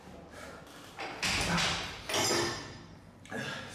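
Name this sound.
exhalation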